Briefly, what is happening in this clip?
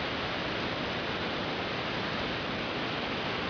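Steady rush of fast-flowing water, an even hiss-like noise with no change in level.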